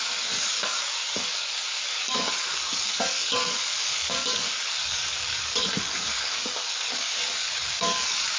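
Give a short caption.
Chicken pieces sizzling as they fry in a wok. A spatula stirs them, scraping and clicking against the pan at irregular moments.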